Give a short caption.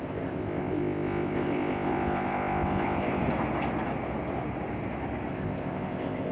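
Diesel tractor-trailer trucks driving past at road speed, engine and tyre noise.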